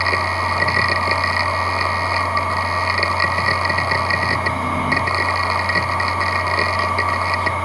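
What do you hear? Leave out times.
PowerBook G4 Titanium running through its Mac OS 9 boot.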